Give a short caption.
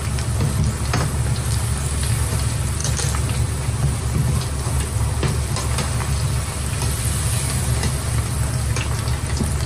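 Potato chips deep-frying in hot oil in a pot, with scattered crackles and pops over a steady low hum.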